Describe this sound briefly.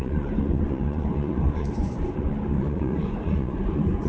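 Wind buffeting the microphone in a steady low rumble, on the open top deck of a cruise ship under way.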